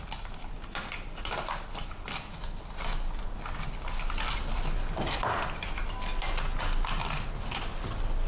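Hands working a small plastic RC car: irregular light plastic clicks and taps as a part is pressed into place behind the seat and the car is picked up, with one louder knock about five seconds in.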